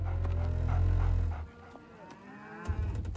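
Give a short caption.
Cows mooing: two long, deep moos.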